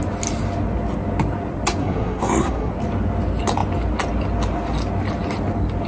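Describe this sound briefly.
A person chewing a mouthful of noodles with closed mouth, with scattered short wet mouth clicks over a steady low hum.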